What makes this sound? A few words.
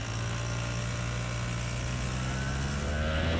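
kart engine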